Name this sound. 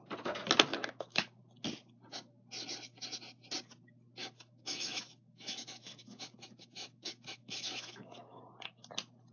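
handling noise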